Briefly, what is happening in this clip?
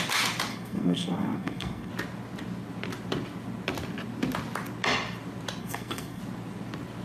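A deck of Rainha das Serpentes oracle cards being shuffled by hand: a long run of quick, dense papery card clicks.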